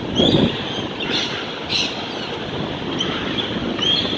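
Street ambience: birds chirping several times over a steady background of city traffic noise, with a brief louder low rumble about half a second in.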